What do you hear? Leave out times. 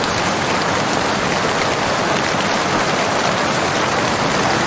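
Heavy rain falling steadily, a dense, even hiss of countless drops.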